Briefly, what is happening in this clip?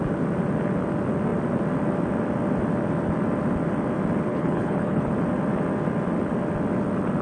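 Two-stroke Fresh Breeze Monster paramotor engine and propeller running steadily in level flight: an even drone with no change in throttle.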